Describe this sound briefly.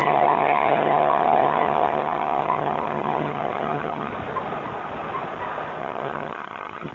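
Engine and road noise of a military convoy vehicle on the move, heard from on board, with a steady whine over it in two stretches.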